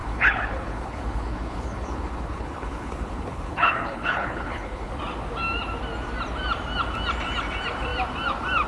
Contención Island Day 37 outer south - Walking to the sounds of Contención Island Day 37 Wednesday February 10th
The Poplars The High Street The Great North Road
Walkers
runners
cyclists
in the snow
Gulls stand on the frozen lake
to lift
and move
to the prospect of food
Carefully balancing his cappuccino
a young man squats
to heel the lake ice
England, United Kingdom, 10 February